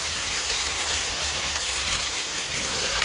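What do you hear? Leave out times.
Steady rain falling on wet leaves and grass: an even hiss with scattered drop ticks.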